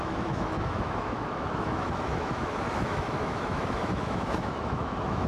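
Steady road noise of a car driving, tyres and air rushing, heard from inside the car.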